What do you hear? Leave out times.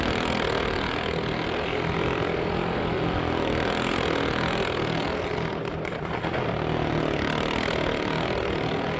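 Motorcycle engine running hard without a break as the bike circles the vertical wooden wall of a well-of-death drum.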